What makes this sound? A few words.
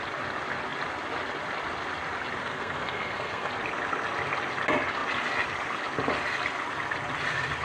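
curry simmering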